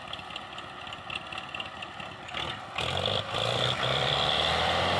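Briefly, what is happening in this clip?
Tractor diesel engines of a Belarus 510 and an MF 375 pulling a heavily loaded sugarcane trolley together.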